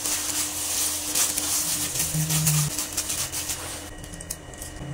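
Plastic-gloved hand squeezing and kneading soft mashed cassava dough in a glass bowl: irregular crinkling rustle of the glove with soft squishing, which stops about four seconds in.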